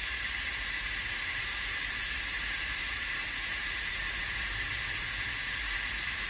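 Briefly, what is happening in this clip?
Ninja Foodi pressure cooker's release valve venting steam in a steady, loud hiss as the pressure is released manually after cooking.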